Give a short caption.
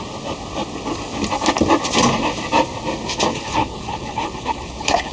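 Ten-month-old Akita puppy panting while mouthing at a hand.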